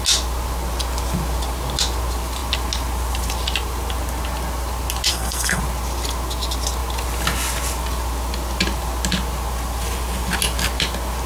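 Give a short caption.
Plastic case halves of a Ledger Nano X hardware wallet being pried apart with a thin metal blade and pry tool.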